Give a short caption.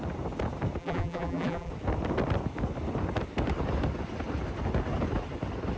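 Wind buffeting the microphone in a moving passenger train carriage, over the steady running rumble of the train, with frequent irregular knocks and rattles.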